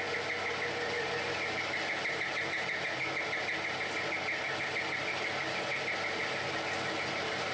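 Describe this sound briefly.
Metal lathe running steadily, its motor and gear train humming.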